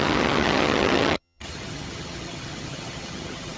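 Steady rushing of a stream or waterfall running high. It drops out for a moment under halfway through and comes back duller, with more low rumble.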